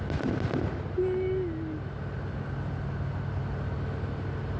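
Three firework bangs in quick succession, about a third of a second in, over a steady low background hum. A short, slightly falling tone follows a second later.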